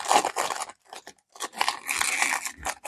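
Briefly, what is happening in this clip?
Trading card pack wrappers being torn open and crinkled by hand, in a series of separate rips and rustles with a few sharp clicks.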